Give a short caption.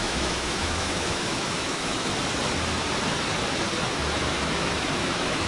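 Waterfall rushing.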